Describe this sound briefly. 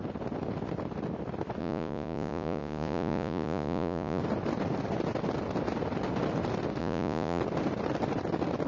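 Wind rushing over the microphone in a moving car, mixed with steady road noise.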